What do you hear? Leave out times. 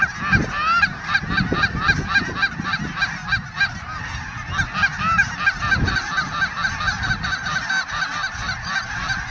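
A large flock of geese honking overhead, many calls overlapping in a dense, unbroken chorus, with wind rumbling on the microphone.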